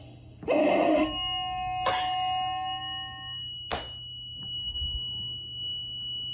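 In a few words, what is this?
rubber chicken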